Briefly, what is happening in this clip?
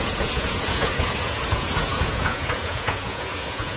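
Steam locomotive moving slowly past at close range.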